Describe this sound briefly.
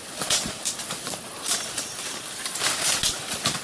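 Irregular sharp cracks and snaps of branches and brush being pulled and broken by hand, with rustling of leaves between them.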